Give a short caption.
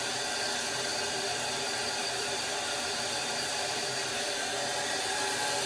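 Toilet tank refilling through its fill valve.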